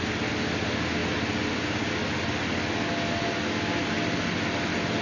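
Steady whirring hum of a fan-driven appliance, with faint steady tones beneath it.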